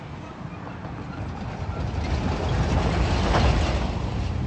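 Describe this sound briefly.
A pickup truck driving past close by over the railroad crossing.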